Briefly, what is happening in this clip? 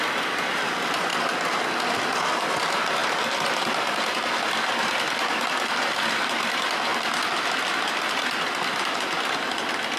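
OO gauge model trains running on the layout's track, giving a steady rushing noise of wheels on rail and motor.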